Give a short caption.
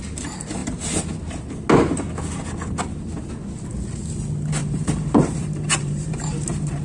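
Scattered clicks and knocks of a plastic car front skirting panel and its clips being pressed and worked by hand.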